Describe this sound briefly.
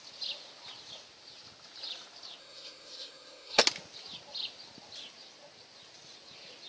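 A hatchet splitting firewood on a stump chopping block.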